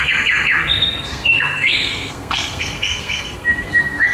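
Songbirds chirping and singing, several different calls overlapping: a quick run of falling chirps at the start, then high whistles and short repeated notes.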